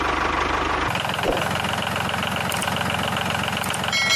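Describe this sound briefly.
Diesel tractor engine running at a steady, knocking idle.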